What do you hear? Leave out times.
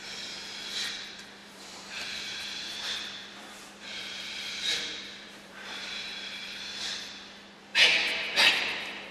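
Short, forceful exhalations from a karateka performing a kata, one with each technique, at irregular intervals.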